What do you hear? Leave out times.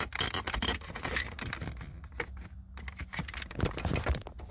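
Irregular plastic clicks, taps and scrapes as hands work a control cable into place behind a car's climate control module.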